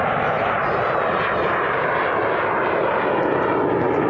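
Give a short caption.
BAC Strikemaster jet in a banking display pass.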